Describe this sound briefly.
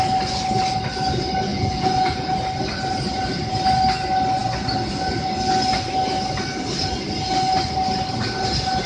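Container freight train's loaded flat wagons rolling past close by: a continuous rumble with clickety-clack of wheels over rail joints. A steady high tone holds under it throughout.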